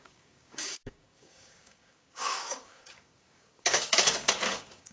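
A person straining under a bench-press barbell, making forceful breathy huffs and exhalations: two separate sharp breaths, then a quick run of loud, rapid puffing about four seconds in.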